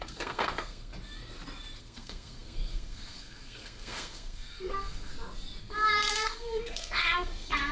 in de dumpstore
dumpstore of the shoppingcentre